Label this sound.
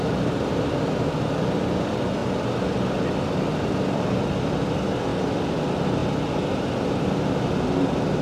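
truck engine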